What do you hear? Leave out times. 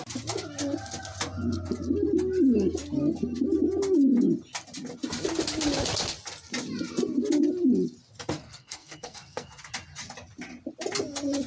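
King pigeons cooing.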